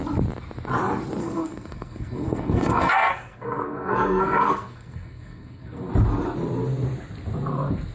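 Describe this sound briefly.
Seven-week-old puppies growling while tugging at a toy.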